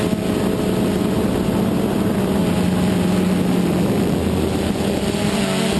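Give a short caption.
DJI Phantom 2 quadcopter's motors and propellers whirring, heard from the camera on board.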